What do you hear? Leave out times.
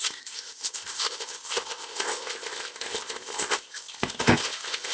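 Clear plastic shrink-wrap crinkling and tearing as it is cut with scissors and pulled off a rolled pad of paper, in uneven crackles with a couple of louder rustles.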